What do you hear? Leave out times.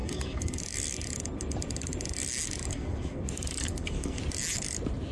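Spinning reel working against a hooked queenfish, giving off runs of rapid clicks and short hissy whirs, with a low steady rumble underneath.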